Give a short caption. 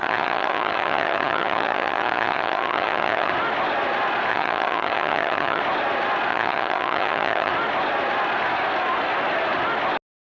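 Football stadium crowd cheering after a goal, a steady, unbroken wall of voices.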